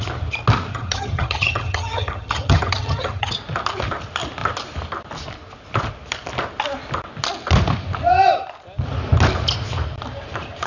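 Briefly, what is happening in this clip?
Table tennis rallies.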